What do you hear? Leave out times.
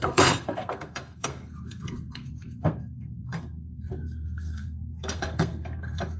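Corded jigsaw cross-cutting a 2x4 against a speed square.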